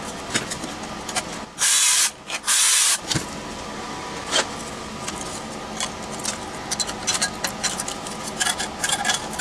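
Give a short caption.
Small metal parts and hand tools clicking and rattling on a workbench while screws are fitted to mount speaker terminals in an aluminium project box.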